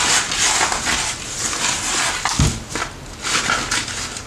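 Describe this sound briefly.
Hands rubbing dry seasoning into the skin of raw turkey wings and shifting them on a plastic tray: soft, irregular rubbing and rustling.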